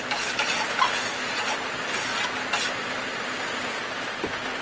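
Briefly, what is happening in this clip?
Steady hiss of heavy rain on a small car's roof together with a portable gas burner running.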